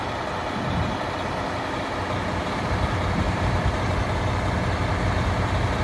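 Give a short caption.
KiHa 183 series diesel railcar idling at a standstill: a steady engine drone, with what seems to be its onboard generator running as well.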